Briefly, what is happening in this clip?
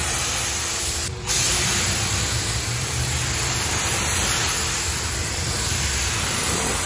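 Compressed-air paint spray gun hissing steadily as it sprays clear coat onto a sanded headlight lens.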